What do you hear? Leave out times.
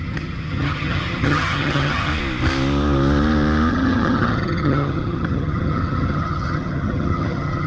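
Racing quad's engine under hard throttle, revving up and easing off over and over.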